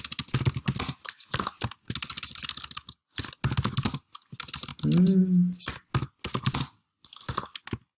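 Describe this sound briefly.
Typing on a computer keyboard: irregular runs of keystroke clicks while an equation is entered.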